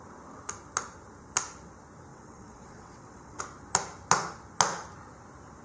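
Smartphone knocked repeatedly against a walnut shell: seven sharp knocks, three spread over the first two seconds, then four in quick succession about four to five seconds in.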